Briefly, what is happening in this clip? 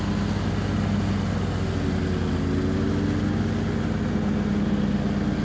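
Cub Cadet XT3 lawn tractor engine running steadily at mowing speed while the deck cuts very tall grass, its pitch sagging slightly now and then.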